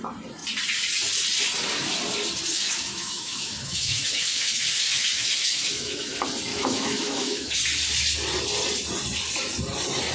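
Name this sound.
washing machine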